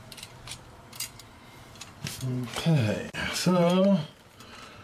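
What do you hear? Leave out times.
Scattered knocks, clicks and metallic clinks from a fire extinguisher and its metal mounting bracket being handled against a wall.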